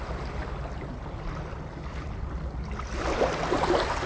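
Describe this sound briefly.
Small sea waves washing up onto a sandy shore.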